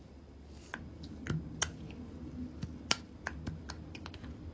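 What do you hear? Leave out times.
Small, irregular clicks and light taps from handling an antique pepper grinder's wooden body and its rusty metal grinding ring in gloved hands.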